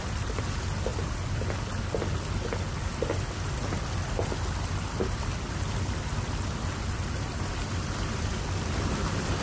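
Steady rain falling, with a few short plinks of drops in the first half.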